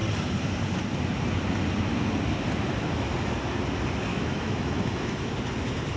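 Coal-fired steam-hauled train running, a loud steady rumble of the locomotive and its carriages on the rails. A hiss comes in near the end.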